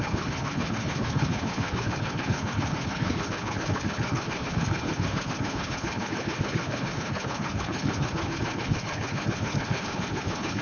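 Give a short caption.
Small gasoline boat engine running steadily at a low, even idle, a rapid unbroken chugging.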